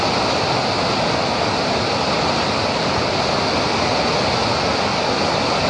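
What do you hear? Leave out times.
Dammed river water surging with great force through an open sluice gate into a canal: steady, unbroken rushing of churning whitewater.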